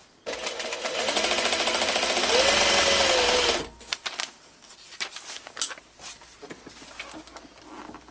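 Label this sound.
sewing machine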